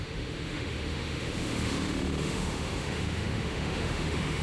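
Motorbike engine running close by, growing louder about two seconds in, over a steady street-traffic rumble.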